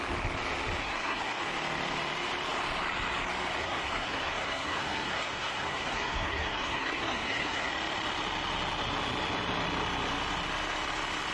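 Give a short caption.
A motor vehicle's engine running steadily, with even running noise and no change in speed.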